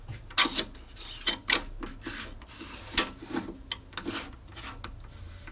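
A lens helicoid and knurled focusing ring being twisted and worked off a turned metal blank by hand: a series of short, irregular metal-on-metal rubbing scrapes.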